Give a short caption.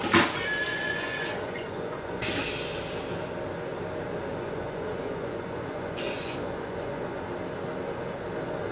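Toilet in the restroom of a Metro-North M7 railcar flushing in stages over the steady running noise of the train.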